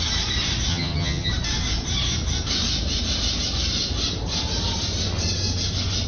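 Birds in an aviary chirping and calling as a dense, steady chatter of many short, high calls.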